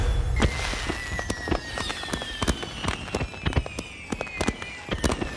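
Fireworks crackling: many sharp pops at uneven intervals, with a couple of long whistles that slowly fall in pitch, the whole gradually fading.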